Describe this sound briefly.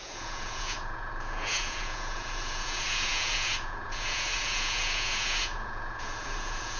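Gravity-feed airbrush hissing as it sprays thin black paint, in long passes broken by four short pauses where the spray stops.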